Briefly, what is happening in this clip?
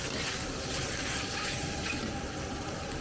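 Rice noodles and bean sprouts sizzling in a hot wok.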